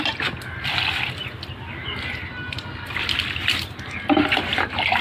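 Water splashing and trickling onto potted plants as they are watered, coming and going in uneven bursts.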